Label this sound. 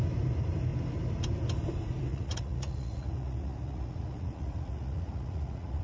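car engine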